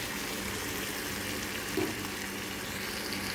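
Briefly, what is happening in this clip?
Sliced carrots and green peppers sizzling steadily in a non-stick frying pan with oyster sauce, over a faint steady low hum.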